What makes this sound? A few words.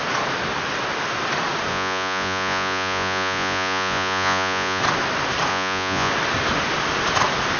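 rain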